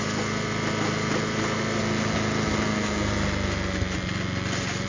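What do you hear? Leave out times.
A 1991 MTD 8 hp chipper/shredder running.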